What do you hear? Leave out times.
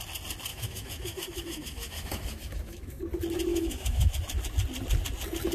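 Domestic pigeons cooing.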